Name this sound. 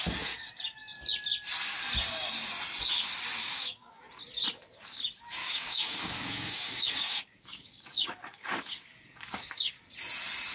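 spray paint can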